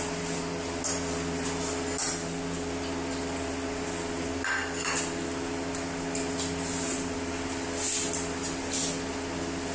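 A few sharp clinks and taps of metal kitchen utensils against kitchenware, spread out over several seconds, over a steady low hum.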